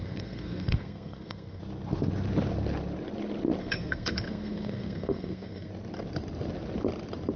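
Scattered metal clinks and taps as a socket is handled and fitted onto a shock absorber mounting bolt on a minivan's rear suspension, about ten irregular knocks, a few with a short ring.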